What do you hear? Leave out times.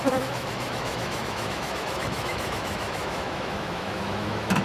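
Honey bees buzzing around an open hive, with wind on the microphone.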